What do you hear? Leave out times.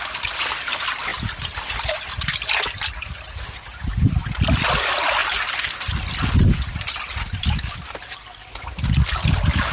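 Muddy water running through a drain inlet clogged with branches.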